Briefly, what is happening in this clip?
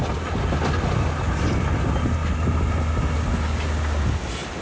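Heavy diesel earthmoving machinery at work: big engines running and revving up and down under load.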